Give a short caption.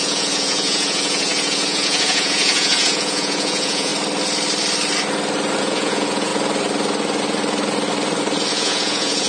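Large circular saw blade on a homemade saw bench ripping timber into planks, over the steady hum of the saw's drive.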